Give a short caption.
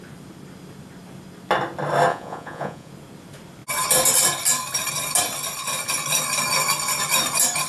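Wire whisk stirring and scraping in a stainless steel saucepan of water and sugar, in several spells of rapid clinking.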